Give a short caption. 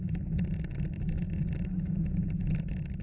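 Rally car engine running steadily at speed on a gravel stage, heard from inside the cabin, with a rapid scatter of sharp clicks from gravel striking the car.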